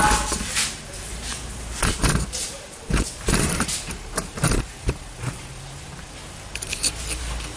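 Several irregular knocks and thumps, the loudest about one and a half seconds in, over a low rumble.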